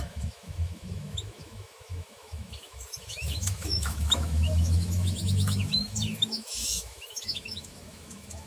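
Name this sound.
canary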